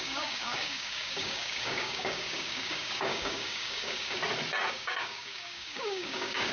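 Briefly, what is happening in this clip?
Breaded frog legs deep-frying in a pot of grease at about 350°F, a steady sizzle, with several brief louder crackles and rustles as more pieces are laid in.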